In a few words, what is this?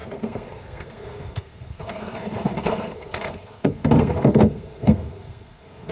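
water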